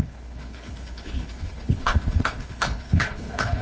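Handling noise from a handheld microphone being passed between hands: a series of irregular knocks and thumps, with faint voices underneath.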